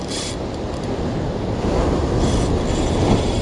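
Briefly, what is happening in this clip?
Tica Talisman 3500 spinning reel's drag ticking and buzzing in spells as a hooked fish pulls line off against it, the fish being what the angler takes for a big giant trevally. Underneath is a steady rush of surf.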